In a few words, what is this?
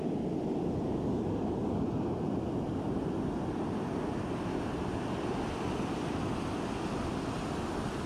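surf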